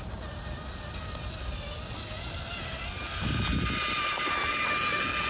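Traxxas TRX-4 RC crawler's Hobbywing Fusion Pro brushless motor and geared drivetrain whining as it crawls, the whine growing louder in the second half. A steady low rumble runs underneath, with a brief low thump about three and a half seconds in.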